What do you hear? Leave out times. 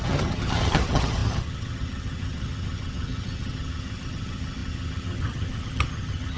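Scattered knocks, clicks and scrapes of someone moving about and handling things, over a steady low rumble.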